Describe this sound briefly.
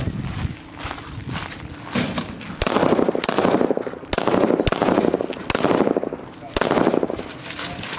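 A string of pistol shots fired in two clusters, several in quick succession, during a timed handgun competition stage. Rough scuffing noise fills the gaps between the shots.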